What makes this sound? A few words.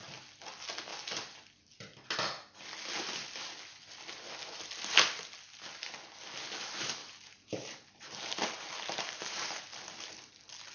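plastic packaging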